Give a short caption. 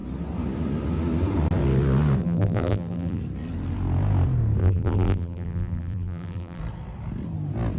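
Racing ATV (quad) engines revving hard on a steep dirt hill climb, the pitch climbing and dropping again and again as the throttle is worked, with one machine after another passing close by.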